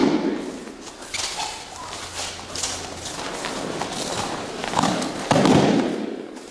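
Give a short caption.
Bare feet shuffling and sliding on a dojo mat during aikido throws.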